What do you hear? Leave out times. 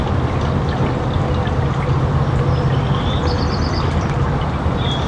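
Small water fountain splashing steadily, its jets of water pattering down without a break.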